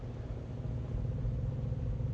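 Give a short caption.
Steady low drone of a river paddle boat's engine and machinery running while the boat is under way.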